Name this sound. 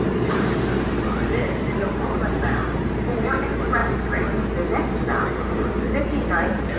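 subway train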